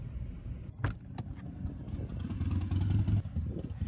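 Low road noise inside a moving car, broken about a second in by a sharp click. Scattered clicks and knocks of the recording phone being handled follow, over a low rumble that grows louder in the middle.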